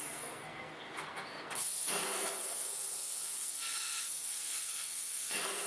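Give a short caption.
3000 W pipe laser cutting machine cutting a steel I-beam: a steady hiss of the cutting head's gas jet and burning-through metal.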